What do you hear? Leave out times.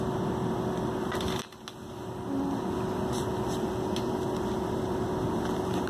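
Steady background hum and hiss with a few faint clicks.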